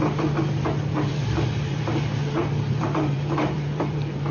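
Silicone spatula stirring a thick sauce in an aluminium pan, soft scraping strokes against the pan about twice a second over a faint sizzle of the sauce cooking. The sauce has just been thickened with cornflour slurry and is simmering on a low flame.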